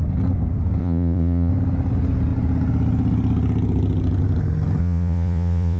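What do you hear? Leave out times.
Several big cruiser and touring motorcycle engines running at low revs as the bikes roll by slowly in traffic, a steady deep engine sound with pitch shifting a little as riders ease off and on the throttle.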